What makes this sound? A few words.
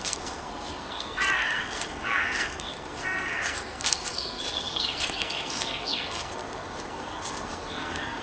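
crow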